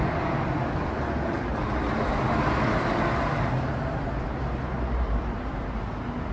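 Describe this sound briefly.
Town street traffic.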